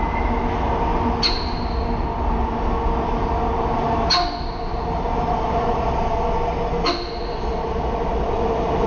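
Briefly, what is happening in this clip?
Eight-car Washington Metro train of Alstom and Rohr cars running through an underground station without stopping: a steady rumble and drone from the wheels and motors.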